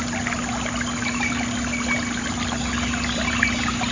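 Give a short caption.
Shallow river water trickling and babbling steadily over stones, with a steady high-pitched whine above it.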